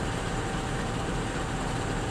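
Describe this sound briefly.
Steady rumble of diesel locomotives on a coal train close by.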